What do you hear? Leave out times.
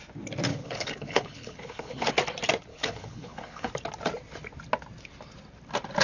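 Irregular light clicks and knocks from metal parts being handled in a metal parts-cleaning pan of gasoline.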